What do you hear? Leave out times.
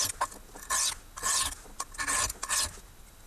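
A high-carbon steel knife blade is stroked back and forth across the coarse side of a two-sided sharpening stone.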